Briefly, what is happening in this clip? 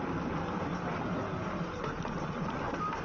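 Continuous vehicle noise, engine and road rumble.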